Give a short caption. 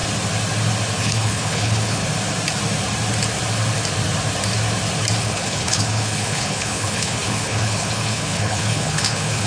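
Steady low hum of a kitchen appliance running, pulsing slightly.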